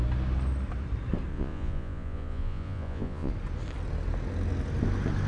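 Police motorcycle engine running as the bike rides along a street, with wind rushing past the microphone. The low engine rumble eases off about half a second in and gets stronger again near the end.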